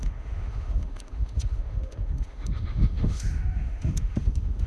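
Ostriches pecking at a feed cup and the wire fence: a quick, irregular run of sharp taps and knocks over a steady low rumble.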